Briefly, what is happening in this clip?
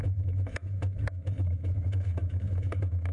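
Road rumble and wind buffeting picked up by a GoPro camera mounted on a moving bicycle's seat post.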